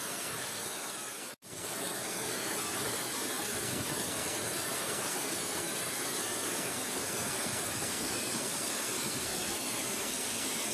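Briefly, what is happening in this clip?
Waterfall pouring down a rock face: a steady rush of falling water.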